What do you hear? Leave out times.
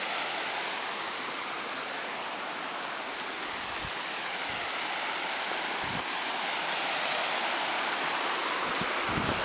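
Steady rush of water from a small stream and waterfall cascading over rocks, with a few low thumps on the microphone.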